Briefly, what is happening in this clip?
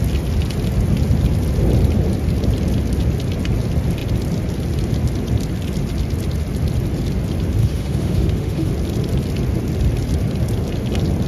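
Heavy rain falling steadily in a thunderstorm.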